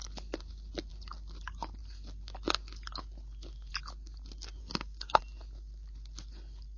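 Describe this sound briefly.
Close-miked chewing of a hard, crunchy food: irregular sharp crunches come in clusters, with quieter mouth-chewing between them.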